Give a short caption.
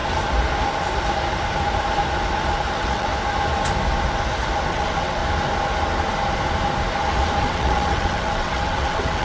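Regio passenger train running at speed, heard from inside the carriage.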